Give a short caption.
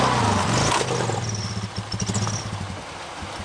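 Off-road vehicle engines.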